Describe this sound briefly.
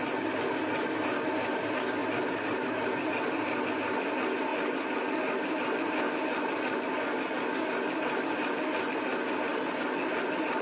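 Compact electric sewing machine (FHSM-505B) stitching through fabric.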